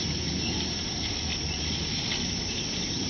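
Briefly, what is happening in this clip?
Bush ambience: a steady high insect drone runs throughout.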